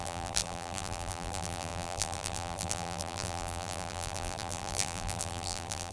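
Wood campfire crackling in a steel fire pit, with irregular sharp pops and snaps over a steady faint tone.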